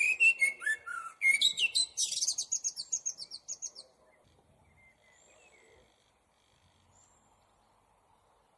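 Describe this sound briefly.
Male Eurasian blackbird singing.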